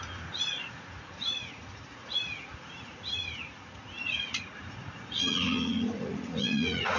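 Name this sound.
animal calls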